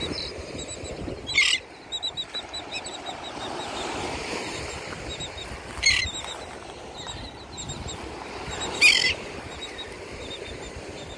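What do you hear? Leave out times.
A beach flock of royal terns and gulls calling: many short high calls and chattering runs of notes.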